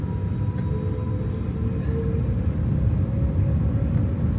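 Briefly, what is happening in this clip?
Airbus A350's Rolls-Royce Trent XWB engines heard from inside the cabin.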